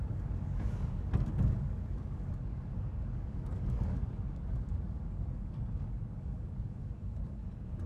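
1956 Studebaker Flight Hawk driving, heard from inside the cabin: a steady low engine and exhaust rumble with road noise, from a car whose exhaust system is down. A few short knocks about half a second in.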